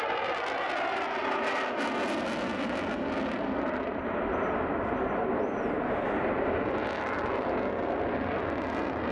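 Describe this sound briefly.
Eurofighter Typhoon's twin EJ200 jet engines.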